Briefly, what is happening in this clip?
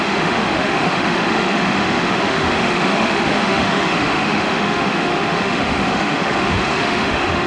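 Waterfall pouring down stepped rock ledges: a steady, even rush of falling and splashing water.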